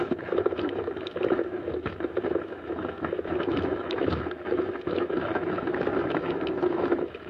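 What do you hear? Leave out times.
Mountain bike climbing slowly on a snowy trail: steady tyre noise on snow, with frequent small clicks and rattles from the bike.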